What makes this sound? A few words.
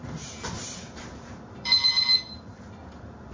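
timer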